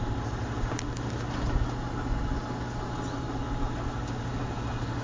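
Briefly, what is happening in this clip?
Motor-driven trommel screen running steadily, its rotating mesh drum sifting worm castings from compost: an even mechanical hum with a faint steady whine and a few sharp ticks.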